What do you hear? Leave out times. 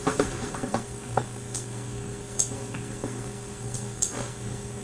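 Steady electrical hum with a faint high whine, and a dozen or so scattered light clicks and ticks.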